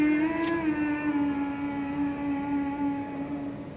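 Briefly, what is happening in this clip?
A long, steady droning note with many overtones.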